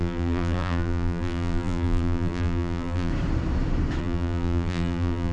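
Steady low rumble of background machinery or ventilation, with a few light clicks and snips as a wire is stripped with linesman's pliers.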